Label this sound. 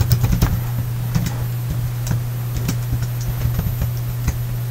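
keyboard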